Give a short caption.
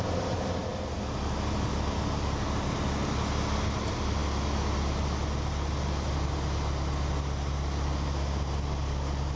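Piper Archer III's four-cylinder Lycoming O-360 engine and propeller droning steadily in the cabin in cruise flight.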